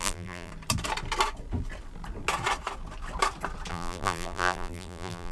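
Handling of breakfast things: a spoon and plastic tubs and bowls clicking and scraping irregularly, with a steady low hum underneath.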